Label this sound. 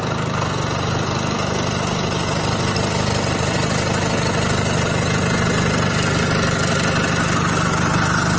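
tractor engine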